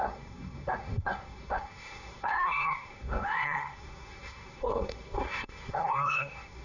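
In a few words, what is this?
cat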